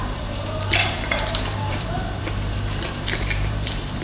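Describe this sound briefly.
Fresh leafy greens being torn and handled over a ceramic plate: scattered small clicks and crisp snaps over a low steady hum.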